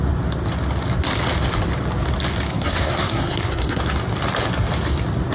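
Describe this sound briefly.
Small plastic zip-lock bags crinkling and rustling as they are handled and opened.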